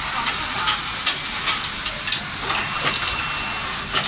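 Automatic radial-lead component insertion machine running: a steady hiss of compressed air under a series of sharp, uneven clicks from the insertion head cutting and pressing component leads into the board.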